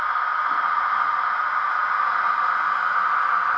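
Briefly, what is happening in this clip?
A steady hiss with a faint, constant hum underneath, unchanging throughout.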